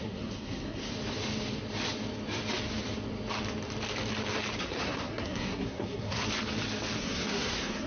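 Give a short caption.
Thin plastic carrier bags rustling and crinkling as they are handled, with scattered sharper crackles.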